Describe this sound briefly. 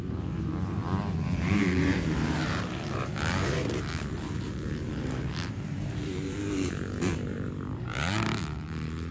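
Several motocross dirt bikes riding around a track, their engines revving up and easing off again and again, with pitch rising and falling as the riders work the throttle.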